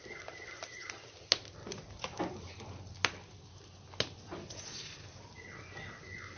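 Wooden chopsticks clicking sharply against a frying pan a few times as cassava cakes are turned. A bird calls twice in the background, a held note with a run of short falling notes.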